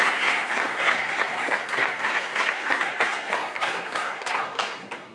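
Applause from a room of people clapping, loud at first, then thinning to a few separate claps and dying away near the end.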